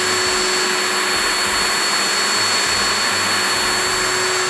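Cordless drill/driver running at a steady high speed with a constant whine as it drives a screw through a pine stool leg into the support piece, stopping abruptly near the end.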